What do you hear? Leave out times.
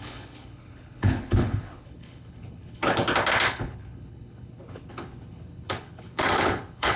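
Plastic LASH tile leveling clips and wedges being handled and pushed into place between wall tiles: a few short bursts of rapid clicking, with a couple of dull knocks.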